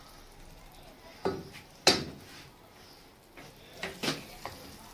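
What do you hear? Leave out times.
A spoon knocking and scraping on cookware as cooked keema is spooned into hollowed tomatoes. About six scattered sharp knocks sit over a faint steady background.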